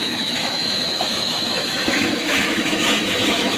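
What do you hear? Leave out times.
Solar-powered electric centrifugal tubewell pump running steadily, with water gushing from its discharge pipe into a field channel and a steady high whine running through the rush.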